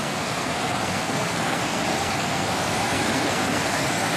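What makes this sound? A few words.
waterfall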